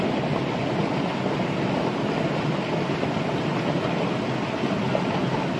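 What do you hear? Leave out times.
Steady rushing noise of flowing water.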